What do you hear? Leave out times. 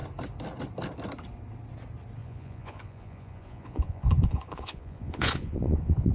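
Small metallic clicks and clinks of Ford Bronco roof-rail bolts being unscrewed by hand and handled at the bracket.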